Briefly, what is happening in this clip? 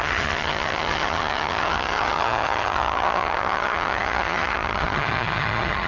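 Porsche Carrera 3.0's air-cooled flat-six pulling away after a pass, its note fading as the car recedes down the road.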